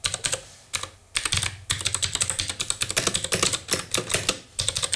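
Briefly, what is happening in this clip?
Typing on a FiciHP touchscreen mechanical keyboard with loud switches.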